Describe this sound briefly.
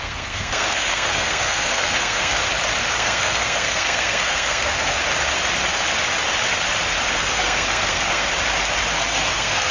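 Fountain jets splashing into a tiled basin.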